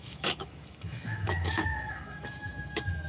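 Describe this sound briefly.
A rooster crowing.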